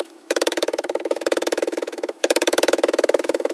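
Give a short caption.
Loose Petrobond casting sand pattering and rustling as gloved hands crumble and push it into a steel moulding flask, with scattered small knocks.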